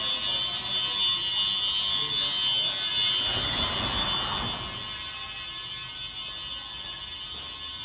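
Space Age fire alarm horns sounding a continuous high-pitched tone during an alarm test. A brief rush of noise comes about three seconds in, and the alarm grows fainter from about five seconds in.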